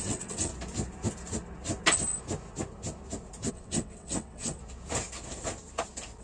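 Soft rustling and light taps, about three or four a second, from hands working over a fabric-covered sofa as its top is cleared and arranged.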